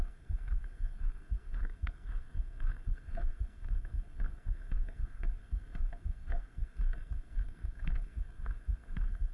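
Walking footsteps on a gravel road, a little under two steps a second, each a low thump with a short crunch of gravel.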